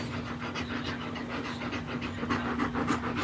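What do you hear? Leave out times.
Doberman Pinscher dam panting quickly and faintly while whelping, with a faint steady hum underneath.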